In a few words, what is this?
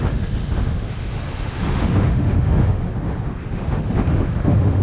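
wind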